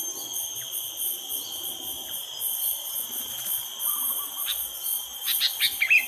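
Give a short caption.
Insects trilling steadily at several high pitches, with birds chirping over them.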